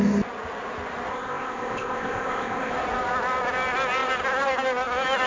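An insect-like buzz, wavering in pitch and slowly growing louder, after a steady low hum cuts off suddenly under half a second in.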